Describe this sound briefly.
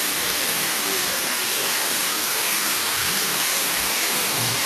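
Waterfall pouring down a rock cliff into a plunge pool: a steady, even rush of falling water.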